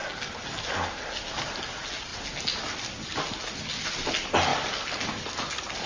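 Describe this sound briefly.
Steady rain, with a few short, sharp sounds over it.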